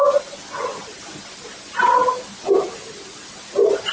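An animal's short, high-pitched calls, five in all, spaced unevenly over about four seconds.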